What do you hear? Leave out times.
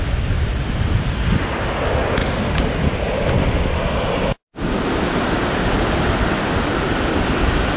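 Wind buffeting the microphone over the steady rush of ocean surf.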